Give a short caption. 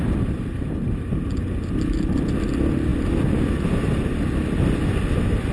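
Yamaha dirt bike engine running close by.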